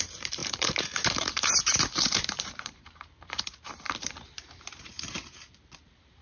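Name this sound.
card wrapper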